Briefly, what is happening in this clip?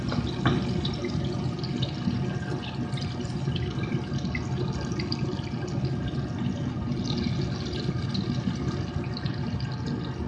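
Hot oil sizzling and crackling steadily around an eggplant omelette shallow-frying in a pan.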